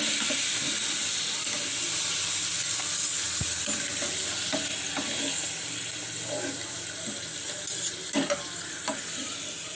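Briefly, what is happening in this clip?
Raw banana chips deep-frying in olive oil with a steady sizzle, while a metal spoon stirs and lifts them, knocking now and then against the pan.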